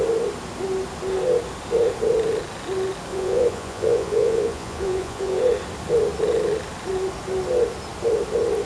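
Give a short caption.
Oriental turtle dove singing.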